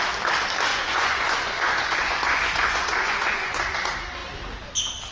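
Applause from a small group of spectators after a table tennis point, a quick patter of hand claps that thins out and dies away over about four seconds.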